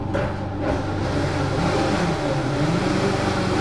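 Countertop blender running, blending coffee with protein powder; it starts up just after the beginning and then runs at a steady pitch and level.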